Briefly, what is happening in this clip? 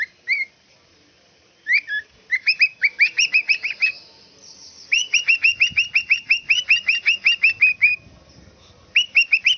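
Lutino cockatiel singing.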